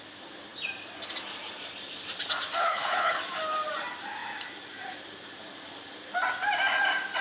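A rooster crowing twice, each crow about two seconds long, the second near the end. A short falling bird note and a few faint clicks come shortly before the first crow.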